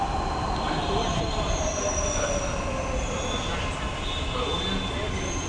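Mumbai Metro train heard from inside the car while running: a steady rumble with a whine that slowly falls in pitch, and thin high squeals coming in from about a second in.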